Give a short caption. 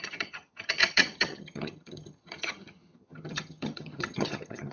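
Steel bolts, nuts and mounting brackets of a lawn-mower striping kit clinking and clicking as they are fitted and threaded on by hand.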